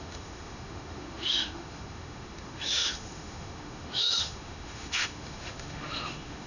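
Very young kittens mewing: three high, thin mews about a second and a half apart, then a short sharp click and a fainter mew.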